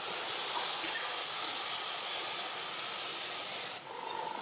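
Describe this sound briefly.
Steady outdoor background hiss with a faint, even high-pitched tone running through it, and a few short sharp clicks.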